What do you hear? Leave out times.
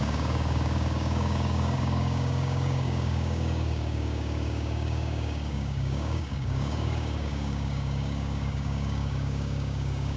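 1960 BSA A10 650 air-cooled parallel-twin engine idling steadily.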